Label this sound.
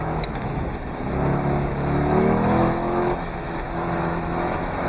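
car engine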